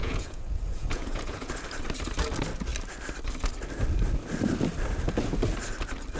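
Canyon Sender downhill mountain bike rattling hard over a rough dirt trail and a wooden plank section: tyres knocking and frame, chain and parts clattering with each bump, over a constant rumble.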